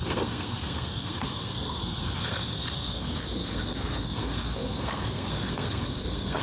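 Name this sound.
insects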